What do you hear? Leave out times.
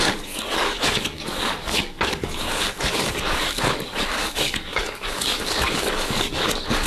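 Hands kneading, pressing and stretching a sticky whole-wheat dough studded with chopped almonds and black sesame seeds on a plastic cutting board: soft tearing and crunching noises with irregular knocks.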